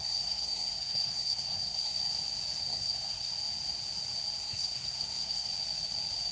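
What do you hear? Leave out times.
Steady high-pitched insect drone, one unbroken tone, over a low outdoor hiss.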